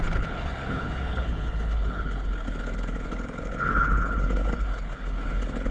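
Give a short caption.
Motocross dirt bike engine running and revving up and down as it is ridden over a dirt track, heard from on board with heavy wind rumble on the microphone.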